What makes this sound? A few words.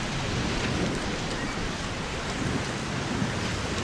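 wind and surf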